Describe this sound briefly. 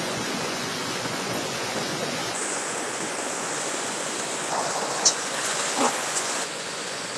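Steady rush of a rocky stream running, its tone changing abruptly several times.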